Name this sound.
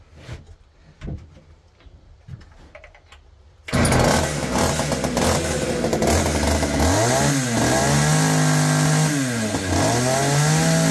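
chainsaw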